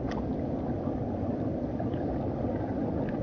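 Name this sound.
river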